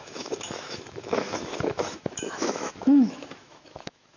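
Close-miked eating sounds: wet chewing, lip smacks and slurps of fish in spicy sauce, with fingers dipping in the bowl. A brief falling vocal sound, like an 'mm', comes about three seconds in and is the loudest moment.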